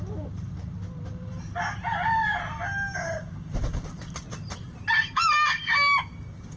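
Roosters crowing: one crow about one and a half seconds in, then a louder crow in broken phrases about four and a half seconds in, with a few sharp clicks between them.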